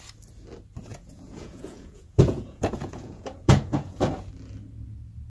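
Handling noise from hands holding and tilting a thick trading card: scattered soft clicks and rustles, with two sharper knocks about two and a half and three and a half seconds in.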